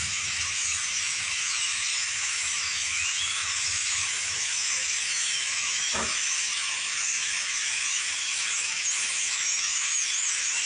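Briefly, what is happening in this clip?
A large flock of birds calling together: a dense, continuous high-pitched chatter of many overlapping chirps.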